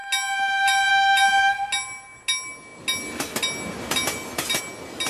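A train horn sounds one steady note for about two seconds over a bell ringing in repeated strokes. Then a train rolls by, its wheels clicking over the rail joints.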